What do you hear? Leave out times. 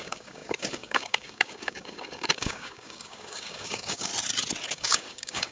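Screws being backed out by hand from a carbon-fibre side skirt, heard close up: irregular small clicks and taps of the tool, screws and panel.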